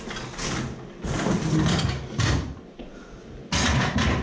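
Paint-spattered wooden stepladder being shifted: a run of knocks and bumps, the loudest pair close together about four seconds in.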